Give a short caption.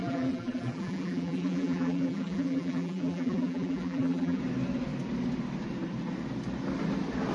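Suzuki Jimny's 1.5-litre four-cylinder petrol engine running steadily at low speed, heard from inside the cabin. Knocks and rattles come as the vehicle jolts over the rocky track.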